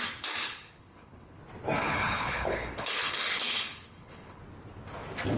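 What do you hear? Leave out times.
Small machined metal parts being handled and set down on a workbench.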